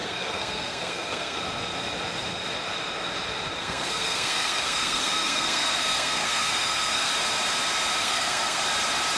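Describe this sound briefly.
F-35B Lightning II's jet engine running on a ship's flight deck.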